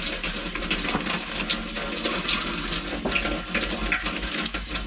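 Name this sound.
water tap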